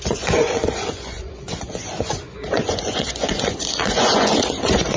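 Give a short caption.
Cardboard shipping mailer being opened and handled by hand: irregular scraping and rustling of cardboard, with sharp clicks and knocks as the boxes are moved.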